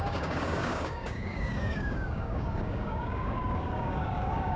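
Vekoma roller coaster train running along its track: a loud rush of wind and a low rumble from the wheels, with long wavering tones over it that fall in pitch after about a second and a half and then hold lower to the end.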